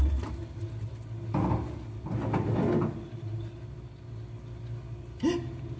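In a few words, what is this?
refrigerator door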